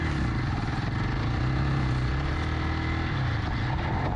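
Motorcycle engine running steadily, most likely the single-cylinder engine of a Hero XPulse 200.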